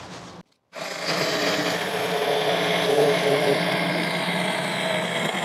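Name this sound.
chainsaw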